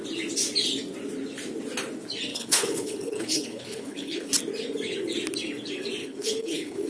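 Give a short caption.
Domestic pigeons cooing in a loft, a steady low warbling chorus, broken by short bursts of wing flapping.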